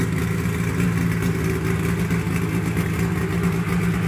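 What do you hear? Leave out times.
Racing Honda S2000's naturally aspirated F20C four-cylinder engine idling steadily through an aftermarket J's Racing exhaust.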